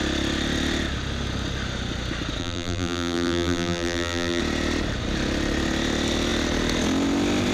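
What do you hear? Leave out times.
Husqvarna dirt bike engine revving up and down with the throttle while riding rough single track.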